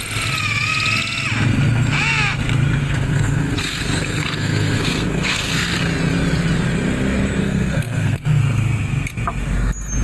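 Electric hand drill boring a 7 mm bit into a snapped exhaust stud in a motorcycle cylinder head, to drill the broken bolt out. The bit gives a wavering high squeal on the metal for the first second and a half and again briefly about two seconds in, then the drill runs on with a steady hum.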